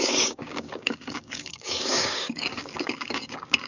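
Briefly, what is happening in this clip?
Close-miked eating sounds of black-bean-sauce noodles (jjajangmyeon): wet chewing, lip smacks and clicks.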